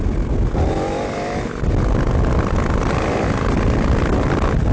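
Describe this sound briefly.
Motorcycle engine accelerating hard.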